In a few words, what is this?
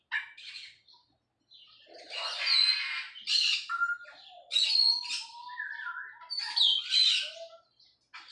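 parrot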